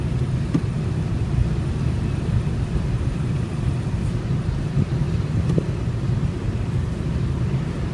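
Steady low rumble of a car's engine and tyres on a snow-covered road, heard inside the moving car, with a few faint knocks.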